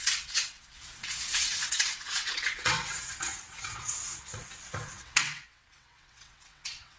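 Hands crumbling yeast into flour and rubbing through dry flour in a stainless-steel mixing bowl: dry rustling and crunching, with a few sharp knocks against the bowl a little past halfway.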